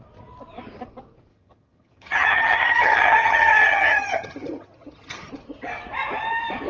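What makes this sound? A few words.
rooster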